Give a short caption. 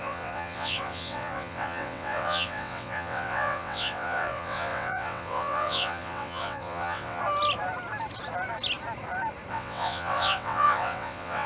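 Osprey calling at the nest.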